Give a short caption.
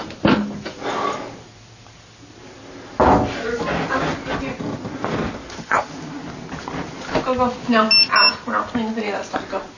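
Irregular clicks and knocks of a screwdriver and metal shelf hardware being worked by hand at a wall-mounted shelf.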